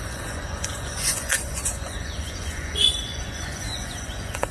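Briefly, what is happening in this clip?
Outdoor ambience of birds calling over a low rumble.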